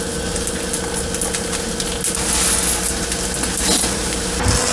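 Metal fork tapping and scraping against a frying pan while spreading soft toppings, a few scattered light clicks with the sharpest about two and four seconds in, over a faint steady hum.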